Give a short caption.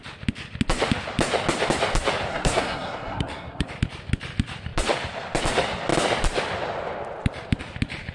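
Raccoon Fireworks 'Beetle Battle' 500g cake firing in volleys of rapid shots and crackling bursts.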